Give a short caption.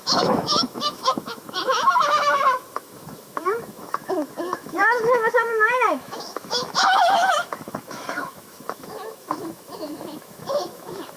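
Young children's high-pitched voices, calling out, squealing and babbling in short bursts throughout, with no clear words.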